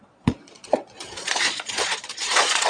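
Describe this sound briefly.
Cardboard trading-card hobby box being opened and its wrapped packs handled: a few sharp taps and snaps of the card stock.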